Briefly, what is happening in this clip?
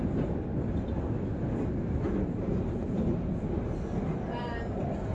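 London Underground Northern line Tube train (1995 stock) running through a tunnel, heard from inside the carriage: a loud, steady rumble of wheels on rail with scattered clicks and rattles.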